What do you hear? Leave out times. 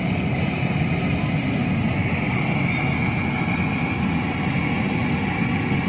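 Street traffic with motorcycles and cars running steadily, mixed with the hiss of pakoras deep-frying in a large karahi of oil.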